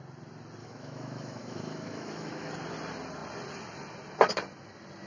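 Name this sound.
metal parts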